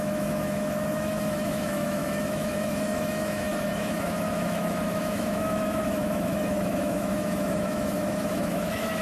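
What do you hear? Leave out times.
FPV racing quadcopter's motors and propellers whining, heard up close from a camera mounted on the drone.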